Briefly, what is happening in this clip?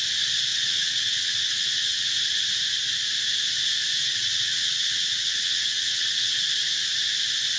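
Insect chorus: a steady, high-pitched buzzing drone that runs without a break or change.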